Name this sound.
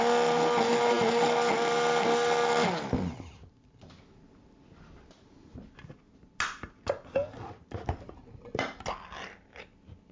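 immersion blender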